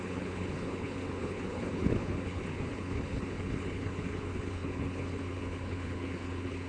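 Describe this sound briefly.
Triumph Explorer motorcycle's three-cylinder engine running steadily on the move, under a constant rush of wind and road noise.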